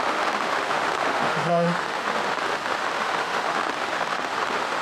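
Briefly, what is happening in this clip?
Heavy rain falling steadily in a downpour, an even hiss that does not let up.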